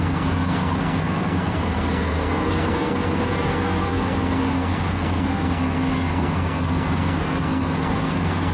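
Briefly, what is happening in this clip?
Excavator's diesel engine running steadily through its work cycle.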